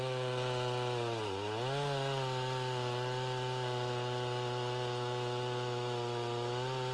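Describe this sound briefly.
Ported Homelite Super XL Auto two-stroke chainsaw running at full throttle while cutting through a large round log.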